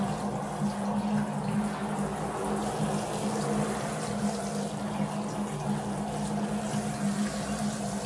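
Water spraying from a handheld shower head onto a cat's fur: a steady hiss of running water with a low hum beneath it.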